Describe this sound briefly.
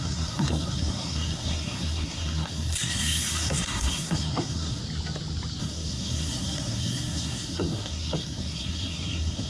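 Steady low hum from a fishing kayak's Newport Vessels electric motor running while the kayak moves, with scattered light clicks and knocks.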